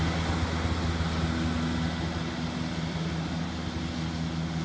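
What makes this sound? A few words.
tractor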